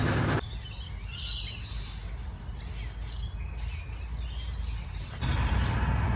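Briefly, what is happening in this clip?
Birds chirping and singing, in some stretches under a steady low rumble and hiss.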